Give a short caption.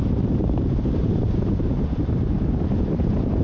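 Wind noise buffeting a car-mounted camera's microphone, with steady road noise from the car driving, low and even throughout.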